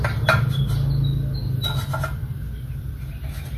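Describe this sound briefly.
A bottom bracket cup being threaded by hand into a bicycle frame's bottom bracket shell: scattered small clicks and scrapes of metal on metal, over a steady low hum.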